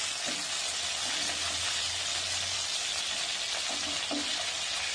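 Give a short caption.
Rui (rohu) fish steaks sizzling steadily as they fry in hot oil in a non-stick kadai, with scattered short scrapes and taps of a wooden spatula against the pan as the pieces are turned over.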